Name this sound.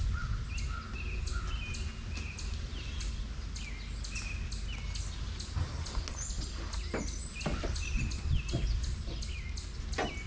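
wind and birds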